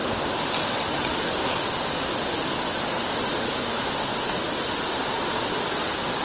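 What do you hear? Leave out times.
Steady, even rush of Fell Beck's waterfall falling down the main shaft of Gaping Gill into the cave's main chamber.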